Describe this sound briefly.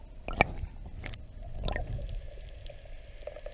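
Water sound picked up by a camera underwater near the surface.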